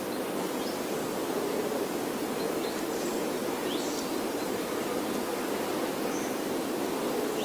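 Steady outdoor background noise with a few faint, scattered high bird chirps.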